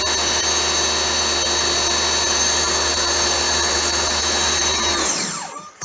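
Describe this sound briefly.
Nilfisk C135.1 pressure washer running steadily with a high whine and low hum while it sprays water through a rotating soft-bristle brush head.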